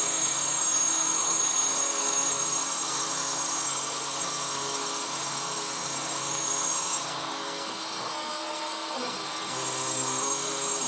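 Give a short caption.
Hobby CNC router running as its 2 mm three-flute cutter engraves letters into a board. The spindle gives a steady high whine, and the stepper motors hum in tones that change pitch as the machine moves from stroke to stroke.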